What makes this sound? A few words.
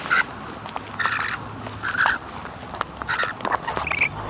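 parrot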